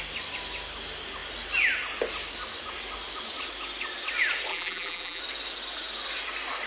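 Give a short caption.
Tropical forest ambience: insects keep up a steady high drone with a regular pulsing chirp, while a bird gives short, sharp falling calls at irregular intervals.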